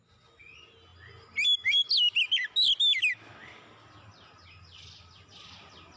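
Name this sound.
magpie-robin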